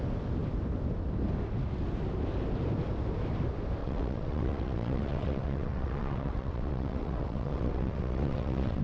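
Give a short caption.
Wind buffeting the microphone of a camera on a moving bicycle, a steady heavy rumble.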